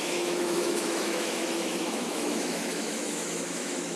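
A vehicle engine running close by: a steady drone with a low hum, easing off slowly toward the end.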